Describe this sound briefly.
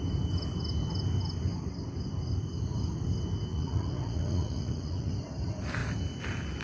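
Chorus of insects and crickets in forest at dusk: a steady high-pitched shrilling with a softly pulsing band, over a low steady rumble.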